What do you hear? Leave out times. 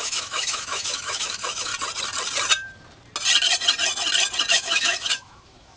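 Cleaver blade being honed on a wet sharpening stone: fast back-and-forth strokes of steel scraping across the stone. The strokes come in long runs with brief pauses.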